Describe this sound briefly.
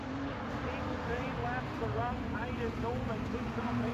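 A field of Street Stock race cars running at speed around a dirt speedway oval, their engines blending into one steady drone that swells and eases slightly as the pack passes, with a race commentator's voice over the public address heard underneath.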